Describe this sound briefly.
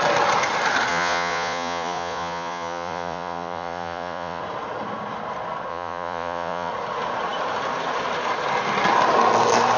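Lionel Liberty Special toy electric train running around an oval of tubular metal track.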